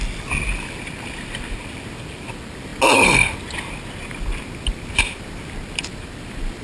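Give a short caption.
Scattered clicks and knocks from handling a fishing rod and spinning reel.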